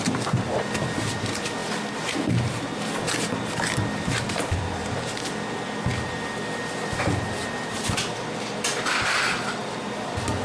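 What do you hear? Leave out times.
Scattered taps, knocks and soft thuds of a large log of warm pulled candy being pressed and rolled by gloved hands on a work table, with a couple of brief scraping sounds, over a steady room hum.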